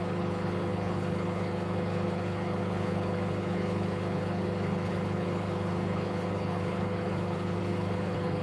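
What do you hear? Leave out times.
Microwave oven running: a steady, unchanging electrical hum.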